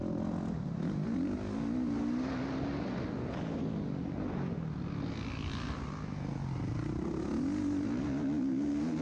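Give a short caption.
Motocross dirt bike engine heard from the bike itself, racing at hard throttle, its pitch climbing and dropping over and over through the straights and corners.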